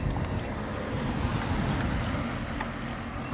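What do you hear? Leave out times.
A road vehicle driving past the crossing.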